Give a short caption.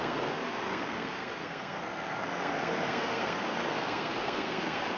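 Small Black Sea waves breaking and washing up on a sandy beach.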